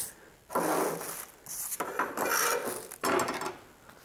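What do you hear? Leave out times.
Hands handling small objects on a workbench.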